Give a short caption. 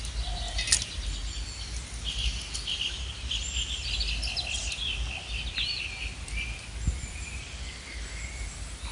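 Outdoor ambience with birds chirping on and off, over a steady low rumble, with a few sharp clicks.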